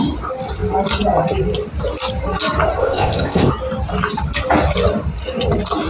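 Two people eating rice and curry with their hands: irregular soft wet clicks and smacks as fingers mix and gather the rice on the plates, with chewing.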